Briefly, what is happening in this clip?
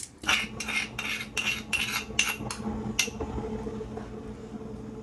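A spoon scraping ground garlic out of a stone molcajete into a glass bowl.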